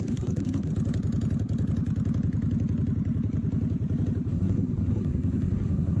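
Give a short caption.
Custom Harley-Davidson V-Rod's V-twin engine idling while parked, loud and steady.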